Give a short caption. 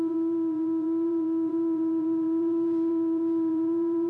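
A clarinet holding one long, very steady note.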